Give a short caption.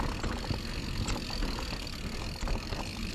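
Enduro mountain bike descending a dirt trail: tyres rolling over the ground and the bike rattling and knocking over bumps, with wind rushing over the microphone.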